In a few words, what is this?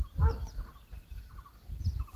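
bird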